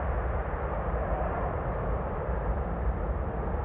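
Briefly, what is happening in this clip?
Gulfstream G650ER business jet's two Rolls-Royce BR725 turbofans at takeoff power as it climbs out, a steady deep rumble.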